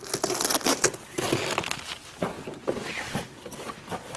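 Cardboard box being opened by hand: its flaps pulled apart and rubbing, with an irregular run of crackles and scrapes.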